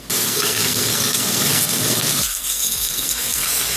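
Smashed baby potatoes and onions sizzling in hot oil in a copper pan, with a wooden spatula stirring them. The sizzle starts abruptly about a third of a second in.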